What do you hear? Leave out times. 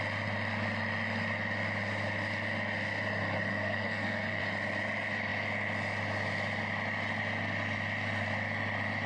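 AGCO White 6175 Workhorse tractor's diesel engine running steadily while pulling a grain cart, with a steady high whine over the engine.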